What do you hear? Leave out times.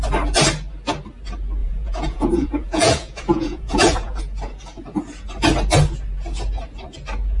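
Plastic doors of a toy horse stable being swung open and shut by hand: a run of irregular sharp clicks and taps as the small doors knock against their frame.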